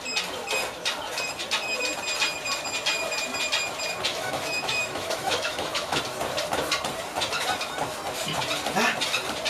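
A treadmill running, feet pounding the moving belt in a steady, rapid rhythm. A thin high whine comes and goes during the first half.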